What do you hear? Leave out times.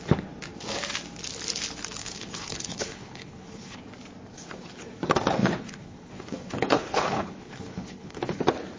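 Irregular knocks, clatter and rustling of handling work, over a steady machine hum.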